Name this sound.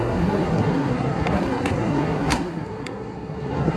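pistol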